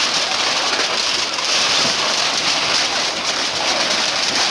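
A large structure fire burning close by: a dense, steady crackling hiss from the blaze.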